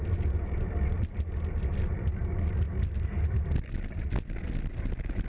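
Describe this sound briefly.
Wind buffeting the microphone of a bike-mounted action camera while riding, with tyre rumble and scattered small clicks and rattles.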